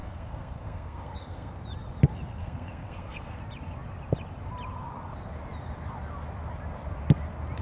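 A football thumping: two sharp thuds about five seconds apart, with a fainter one between them. Birds chirp faintly.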